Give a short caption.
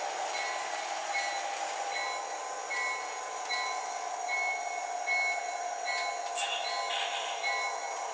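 Sound system of O gauge LionChief Plus model locomotives: a locomotive bell ringing steadily and evenly over the hum of the train running on the track.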